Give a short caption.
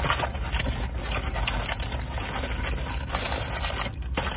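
A person chewing and biting into a breakfast sandwich, with crinkling of its foil wrapper.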